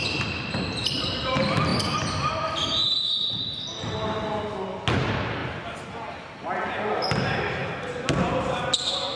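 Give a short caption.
Basketball game in a gym: the ball bouncing on the hardwood court.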